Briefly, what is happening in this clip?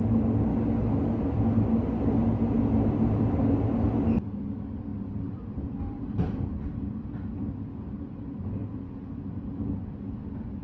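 Running noise of the 285 series Sunrise Express sleeper train heard from inside the carriage: a steady rumble and hum.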